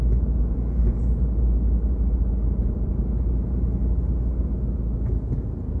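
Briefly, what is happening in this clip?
Steady low rumble of city street traffic, with a couple of faint short clicks.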